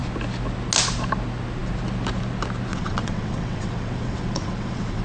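Small steel set screws clicking and clinking against a steel bench and parts tray as they are picked out and wiped with a shop towel, with one sharp clack about half a second in. A steady low hum runs underneath.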